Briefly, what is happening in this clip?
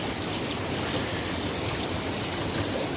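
Steady rush of running water.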